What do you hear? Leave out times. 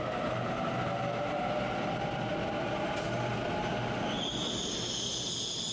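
Train running on rails with a steady rumble and a whine that slowly rises in pitch as it gathers speed.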